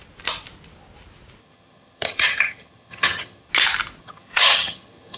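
Batteries being pressed into a plastic TV remote's battery compartment and the battery cover snapped back on: a string of about seven sharp plastic clicks and knocks, the loudest near the end.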